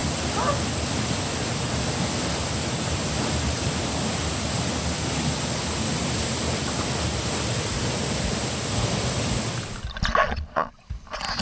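Waterfall pouring into a plunge pool: a steady rush of falling water. About ten seconds in the sound cuts abruptly to uneven splashing and gurgling as the microphone dips into the water.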